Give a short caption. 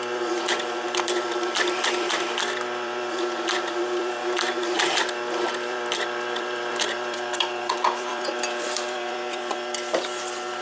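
Industrial sewing machine stitching leather piping: a steady electric hum from its motor.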